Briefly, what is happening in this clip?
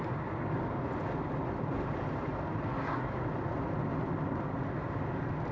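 Steady road noise inside a moving car's cabin: tyre and engine noise at cruising speed, with a few brief sharper noises scattered through.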